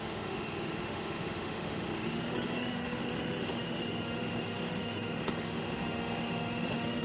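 John Deere X738 garden tractor engine running steadily. About two and a half seconds in its pitch rises slightly, and it gets a little louder near the end.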